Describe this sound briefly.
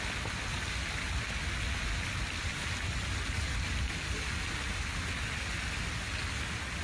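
Water fountain splashing steadily: a continuous hiss and patter of falling water, with a low rumble underneath.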